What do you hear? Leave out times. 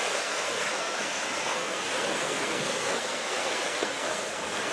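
Steady rushing noise of waves and wind, swelling a little now and then, with no ship's engine standing out.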